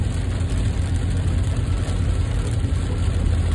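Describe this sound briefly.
Steady drone of a car driving on a wet highway, heard from inside the cabin: a low engine and road noise under a constant hiss.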